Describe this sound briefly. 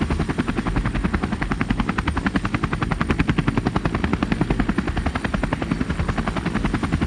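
Helicopter rotor beating steadily in a rapid, even chopping pulse, with a thin high whine held throughout.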